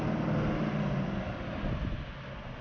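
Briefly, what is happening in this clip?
Ursus 1634 tractor's diesel engine running as the tractor drives past and pulls away.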